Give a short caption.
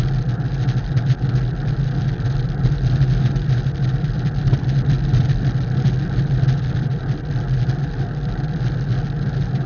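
Steady wind rush and low rumble on a bicycle-mounted camera's microphone as the bike rides at speed, with tyre and road noise carried through the mount.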